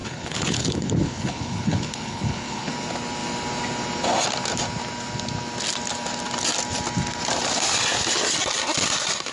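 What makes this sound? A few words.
paper wrapper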